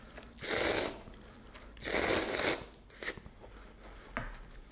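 Slurping cold chewy noodles, two slurps about a second apart with the second one longer, then chewing with a few faint mouth clicks.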